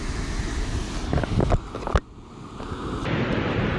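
Wind and surf noise on the microphone, with a few plastic clicks about one and a half seconds in and a sharp snap just after two seconds: an action camera's clear plastic waterproof housing being handled and clipped shut.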